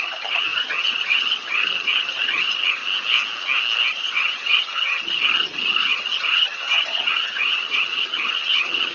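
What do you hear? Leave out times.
Frogs croaking: a dense chorus of rapid, high calls repeating without a break.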